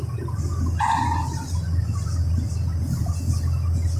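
A marker writing on a whiteboard, with faint scratchy strokes, over a steady low electrical hum. About a second in there is one short, high squeak that falls slightly in pitch.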